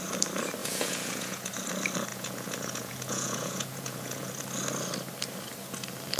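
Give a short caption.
A kitten purring faintly and steadily, close up. Soft rustles of fur and fingers come through it.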